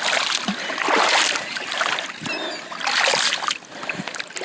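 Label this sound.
waves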